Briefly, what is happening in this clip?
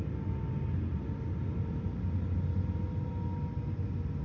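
Cabin noise of an Airbus A350's Rolls-Royce Trent XWB engines during the takeoff roll: a steady, loud low rumble, with an engine whine that climbs slowly in pitch.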